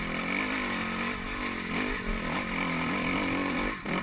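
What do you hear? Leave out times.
Dirt bike engine running under load on a rocky climb, its revs rising and falling with the throttle. A few sharp knocks stand out.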